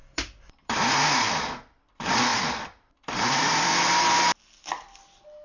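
Electric blender with a stainless-steel jar grinding chunks of pear and onion, run in three bursts of about a second each after a click of the switch. A few light knocks follow near the end.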